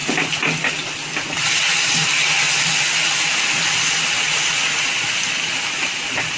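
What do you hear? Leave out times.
Chopped shallots sizzling hard in hot sunflower oil, a steady frying hiss.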